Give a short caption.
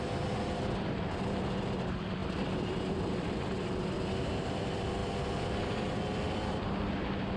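1990 Yamaha Banshee's two-stroke twin-cylinder engine running as the ATV is ridden along a dirt track.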